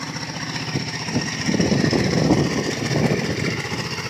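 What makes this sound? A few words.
motorcycle engine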